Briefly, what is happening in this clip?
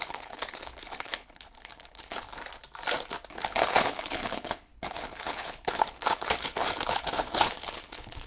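Clear plastic wrapping crinkling as it is pulled off a new binder by hand.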